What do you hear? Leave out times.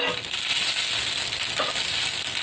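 Fried rice sizzling steadily in a pan while a metal spoon and tongs stir it, with irregular clinks and scrapes of metal on the pan.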